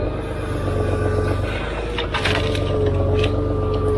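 The HSM 904 skidder's 6.7-litre, 150 hp diesel engine running steadily, with a steady whine over it. A few short knocks come about halfway through.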